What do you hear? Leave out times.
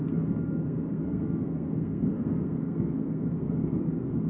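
Steady cabin noise of an Airbus A330-300 after takeoff, heard from a window seat over the wing: a constant low drone of the jet engines and airflow, with faint steady whine tones above it.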